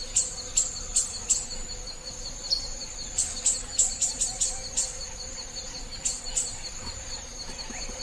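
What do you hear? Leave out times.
Steady high-pitched insect trilling, cricket-like.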